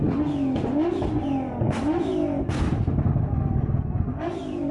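Modified Nissan GT-R twin-turbo V6 engines revved in repeated quick blips, each rev rising and dropping back, with loud exhaust bangs from backfire three times. The revving eases off about three seconds in, then comes back with a last rev and bang near the end.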